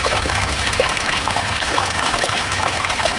Paper Dome, 埔里鎮桃米里 - Flow sound
sound of the Flow
Zoom H2n MS+XY
24 March 2016, ~07:00